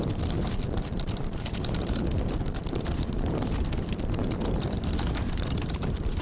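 A pair of North-Swedish draught horses pulling a carriage on an asphalt lane: a steady stream of hoofbeats and harness and wheel noise over a heavy rumble, with wind buffeting the microphone.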